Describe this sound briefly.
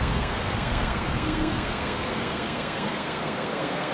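Steady, even hiss with no distinct event in it.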